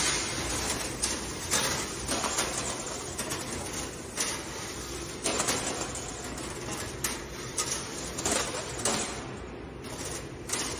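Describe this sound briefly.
XT-K1530 uncoiling-straightening laser cutting line running: a steady machine hum overlaid with irregular knocks and clatter.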